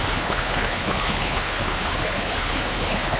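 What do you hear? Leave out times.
Steady rushing background noise with indistinct voices of people mixed in.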